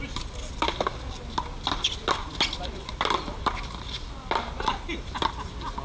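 Paddleball rally: a ball repeatedly smacked by paddles and slapping off the concrete wall, a dozen or so sharp cracks at uneven intervals. The loudest come about half a second in and again about four seconds in.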